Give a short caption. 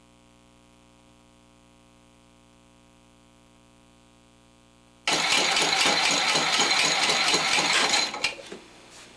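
Inertial propulsion engine, a modified Dean drive, with its shifters running: a loud, fast, even mechanical clatter.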